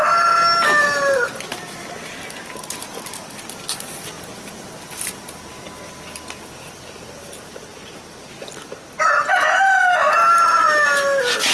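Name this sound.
rooster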